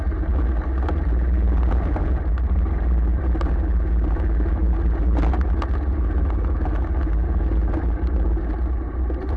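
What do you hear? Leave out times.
Vehicle engine running steadily under a heavy low rumble of wind and road noise as it drives along a rough dirt track, with occasional sharp knocks and rattles.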